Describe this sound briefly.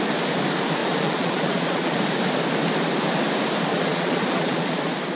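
River rapids: whitewater rushing over rocks in a steady, unbroken roar.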